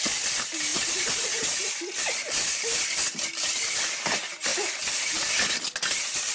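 Plush toys jostled and rubbed against the microphone: loud, continuous rustling and crackling with many quick knocks.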